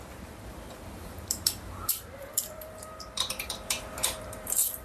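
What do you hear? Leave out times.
Light metallic clicks and clinks of a screwdriver working a small screw on a motorcycle's ignition coil terminal, in irregular taps.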